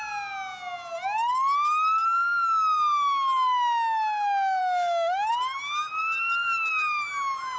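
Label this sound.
fire engine siren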